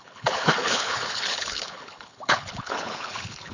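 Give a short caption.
Open-water swimmer splashing through lake water.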